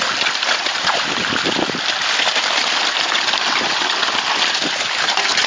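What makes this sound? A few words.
fish splashing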